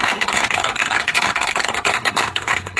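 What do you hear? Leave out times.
A small crowd clapping and cheering.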